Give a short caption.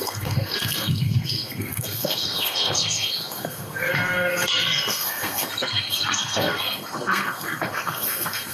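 Bleating livestock.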